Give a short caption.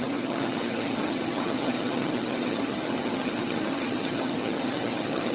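Metal lathe running at steady speed with a constant hum, its chuck spinning while a tool bit turns down the shank of a slitting-saw arbor.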